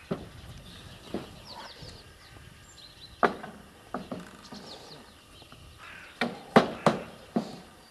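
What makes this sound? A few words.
hammer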